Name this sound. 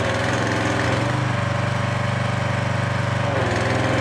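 pressure washer engine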